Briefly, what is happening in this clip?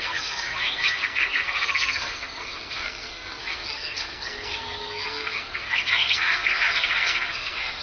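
A chorus of small songbirds chirping and singing, with many short high calls and trills overlapping, some louder bouts coming and going.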